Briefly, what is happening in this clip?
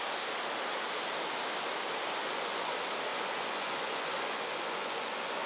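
Multi-tiered waterfall cascading over stepped rock into pools: a loud, steady rush of falling water.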